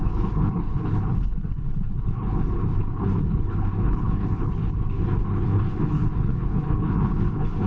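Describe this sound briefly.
Ford TW-25 tractor's turbocharged six-cylinder diesel engine running steadily under ploughing load, a loud low rumble.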